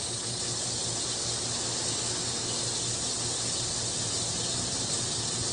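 Steady background hiss with a low hum beneath it, unchanging and with no distinct events.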